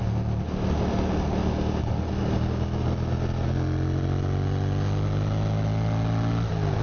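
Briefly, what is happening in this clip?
A 2006 Ducati Monster 620's air-cooled L-twin engine running under way.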